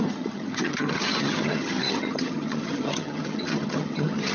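Cardboard shipping box and its packing being handled and pulled open: a knock at the start, rustling and scraping of cardboard, and scattered light clicks.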